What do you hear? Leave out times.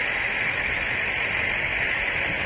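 Steady rushing noise over a low rumble, a fire engine's engine running close by.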